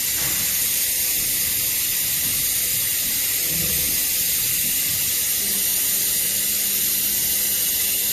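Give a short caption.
Argon-shielded TIG welding arc on a stainless steel pipe, a steady soft hiss with a low hum.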